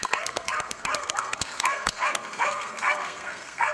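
A Border Collie barking repeatedly in high, sharp barks, about three a second. A quick run of sharp claps sounds under the barks during the first two seconds.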